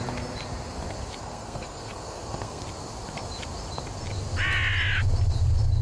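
A crow caws once, a harsh call of under a second about four seconds in, over quiet forest ambience with faint ticks. A low rumble comes in with the caw and keeps going.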